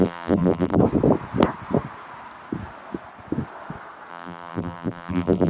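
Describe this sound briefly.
Gusty wind buffeting the microphone in irregular rumbles, with scattered knocks and handling bumps.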